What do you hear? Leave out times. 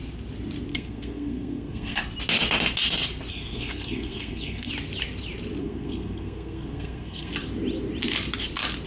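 Non-slip grip tape being peeled off its roll and its backing paper pulled away.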